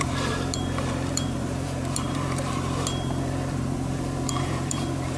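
Scattered sharp, single clicks from a spinning reel while a hooked lake trout is played on a bent rod, over a steady low hum.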